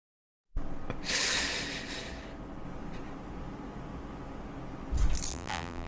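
Dead silence for under a second, then a man breathing out heavily close to the microphone. About four and a half seconds in comes a dull thump with a brief rustle, over faint room tone.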